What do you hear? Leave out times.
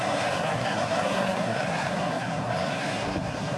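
Small helicopter lifting off and climbing away, its rotor and engine running loud and steady.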